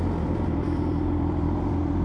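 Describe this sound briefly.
Motorcycle inline-four engine running steadily at low revs as the bike rolls slowly along, in a low, even note.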